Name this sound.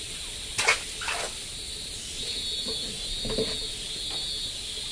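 splash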